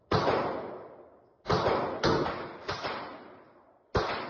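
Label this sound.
pistol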